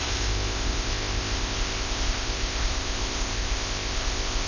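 Steady hiss with a low, even electrical hum from the sound system's microphone feed, with nobody speaking into it.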